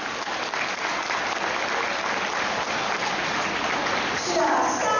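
Audience applause that swells and holds steady, with a voice beginning over it near the end.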